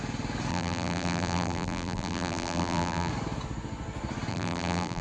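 Honda Rubicon 520 ATV's single-cylinder engine revving up and easing off under load as the quad crawls over a rutted, muddy trail, with the revs climbing about a second in and again near the end.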